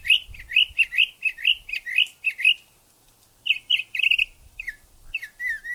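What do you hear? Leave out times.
Wind rumbling on the microphone with birds chirping over it.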